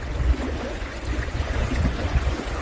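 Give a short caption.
Shallow lake water lapping among shoreline stones, under an uneven low rumble of wind on the microphone.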